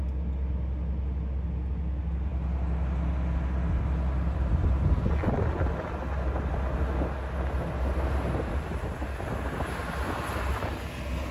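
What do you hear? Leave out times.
Steady low drone of a Volvo tractor unit's engine heard inside the cab.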